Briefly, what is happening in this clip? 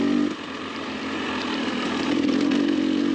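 Dirt bike engine on a single-track trail, the throttle opened and closed over and over.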